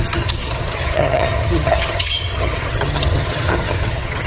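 Chicken strips and bell peppers frying in a pot with a steady sizzle while being stirred, a spatula clicking and knocking against the pot several times.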